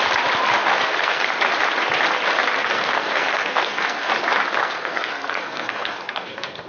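Audience applauding steadily, a dense clatter of many hands clapping that thins out near the end.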